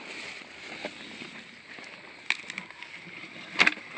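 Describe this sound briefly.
Footsteps and rustling through wet grass and mud, with a few sharp knocks.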